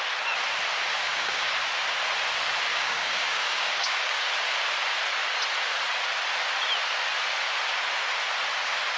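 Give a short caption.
Steady rush of flowing water.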